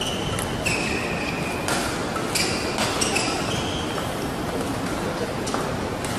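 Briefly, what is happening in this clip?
Badminton hall ambience between rallies: a steady murmur from the crowd, with several short high squeaks of court shoes on the mat and a few sharp clicks.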